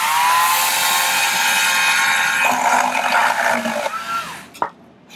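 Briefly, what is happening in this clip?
Wild Badger 40V cordless electric chainsaw: a brief squeeze of the trigger.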